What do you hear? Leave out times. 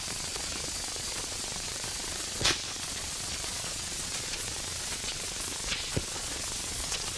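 Steady hiss and low hum from a worn old film soundtrack, with irregular crackles and pops.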